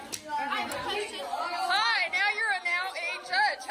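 Indistinct chatter of several girls' high voices talking over one another.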